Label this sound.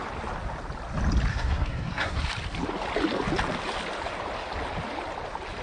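wind and water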